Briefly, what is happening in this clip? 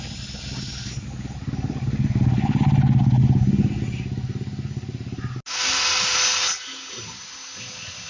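Old Willys jeep engine running with a low rumble, swelling louder several times as it is revved.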